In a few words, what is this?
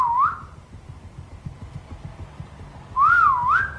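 whistle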